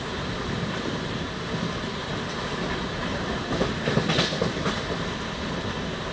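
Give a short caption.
Passenger train running along the track, heard from inside the carriage by the window: a steady rumble of wheels and rushing air, with a few sharper rail clicks.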